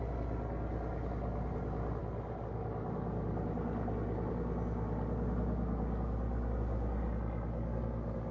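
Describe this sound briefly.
Tug's engine running steadily as the boat breaks through river ice.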